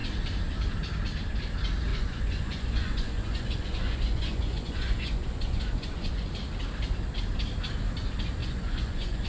Daan Forest Park, Taipei city, Taiwan - Bird calls
Bird calls, Frogs chirping, in the park
Da’an District, Taipei City, Taiwan